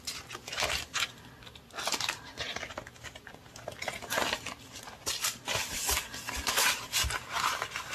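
Paper bills and envelopes rustling and crinkling as they are handled, in short, irregular crackles.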